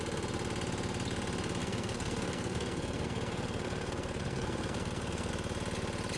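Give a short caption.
Small single-cylinder stationary engine running steadily, belt-driving a rice huller whose pulley is turning. Its speed is being set by hand at the engine's controls.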